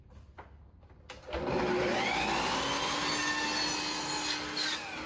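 Festool Kapex miter saw starting up about a second in and cutting through a length of crown molding, the blade whine rising as it comes up to speed, after a few light knocks of the molding being set against the saw fence.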